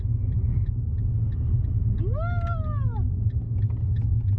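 Steady low engine and road rumble inside a moving car, with light regular ticks. About halfway through, a single meow-like call rises and then falls, lasting about a second.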